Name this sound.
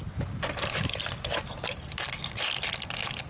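snail shells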